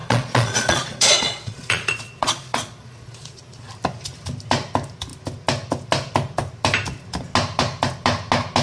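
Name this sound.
cleaver chopping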